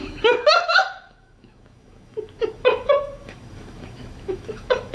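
A woman making short, high-pitched wordless vocal sounds, like squeaky hums, in three brief clusters, with a gap of near silence between the first and second.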